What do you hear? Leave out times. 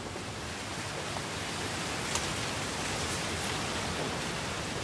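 Steady outdoor ambience.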